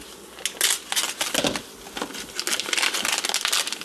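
Plastic packaging crinkling and crackling as a new replacement part is unwrapped by hand. The crackles are scattered at first and come thick and fast from about half a second in.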